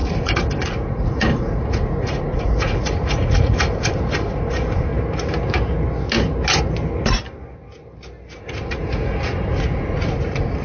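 Small steel bolts and lock plates on a clutch pressure plate's finger adjusters clicking and clinking as they are loosened and taken off by hand. One sharper metallic clink with a brief ring comes about seven seconds in.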